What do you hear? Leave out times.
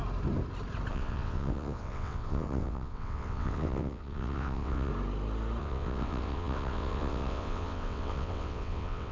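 A BMW R 1250 GS's boxer-twin engine running while the motorcycle is ridden on a dirt road, the revs rising and falling with the throttle, under a steady rush of wind noise.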